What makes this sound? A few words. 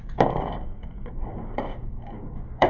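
debris clatter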